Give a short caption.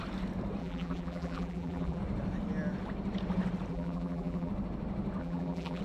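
A small outboard motor on an inflatable skiff running with a steady low hum over wind and water noise.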